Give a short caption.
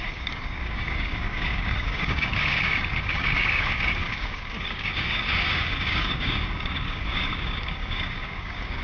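Land yacht rolling fast over a dry lake bed: wind buffets the camera microphone over a low rumble from the wheels on the cracked playa.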